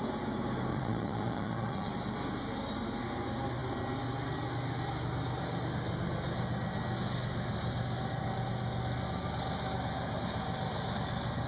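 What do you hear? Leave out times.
General Electric diesel locomotive engine running steadily under load, a low drone, with the rumble of freight cars on the rails.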